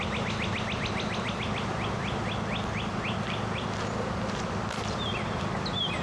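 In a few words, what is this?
bird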